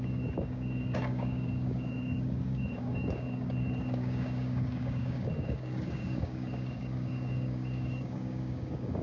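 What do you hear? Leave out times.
Kubota U25 mini excavator's 21 hp diesel engine running as the machine travels on its rubber tracks.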